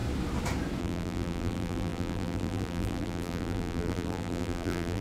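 A 1960 PCC tram running on its rails: a steady low rumble with a faint steady whine over it, and a sharp click under a second in.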